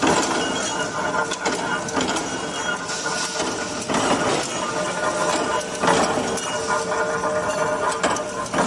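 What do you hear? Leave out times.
Mechanical punch press punching holes in steel rack connector plates: irregular metallic clanks over the steady hum of factory machinery.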